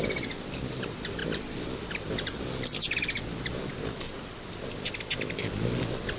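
Ruby-throated hummingbirds giving rapid, high twittering chatter in short bursts: one right at the start, the loudest about two and a half seconds in, and a few shorter ones near the end, over a low, steady wing hum.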